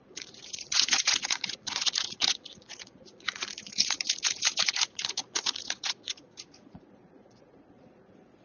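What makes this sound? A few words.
foil wrapper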